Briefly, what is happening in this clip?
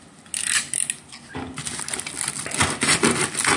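Scissors snipping through a plastic mailer bag wrapped in packing tape, with the plastic packaging crinkling. The sound comes as a run of short, sharp cuts.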